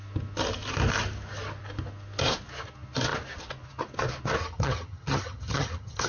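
Kitchen knife chopping onion on a plastic cutting board: a couple of separate knocks, then from about halfway a run of quick, even cuts, roughly three a second.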